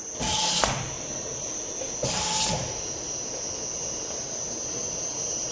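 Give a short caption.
Automatic bottle-labelling machine running with a steady high whine.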